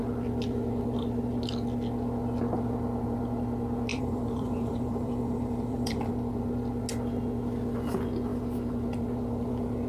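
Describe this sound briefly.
Close-up eating sounds: small clicks and smacks of someone chewing and biting pieces of fried pork, scattered over a steady low hum that is the loudest sound throughout.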